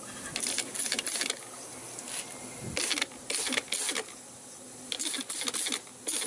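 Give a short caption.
Trigger spray bottle spritzing in quick repeated bursts, squirted over the brass air fittings of an air-suspension valve manifold and compressor to find leaks.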